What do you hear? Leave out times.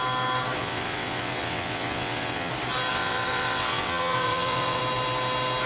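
SYIL X7 CNC mill's spindle running with a steady high whine while a small end mill cuts a metal clamp jaw.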